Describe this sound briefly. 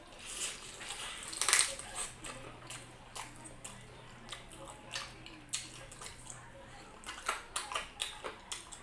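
Close-up chewing and wet lip-smacking of someone eating saucy chicken and rice by hand, with irregular sharp smacks and clicks.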